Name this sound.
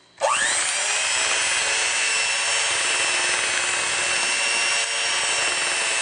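hand mixer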